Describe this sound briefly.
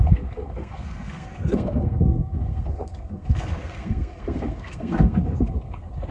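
Wind buffeting the microphone on a small boat at sea, in uneven gusts, with water against the hull and a thin steady whine throughout.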